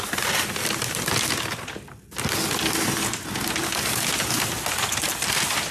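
Packing paper rustling and crinkling as it is pulled back by hand, in two long stretches with a short break about two seconds in.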